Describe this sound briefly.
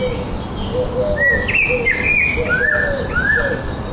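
Birds chirping.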